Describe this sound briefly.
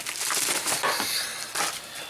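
Packaging being handled and crinkled.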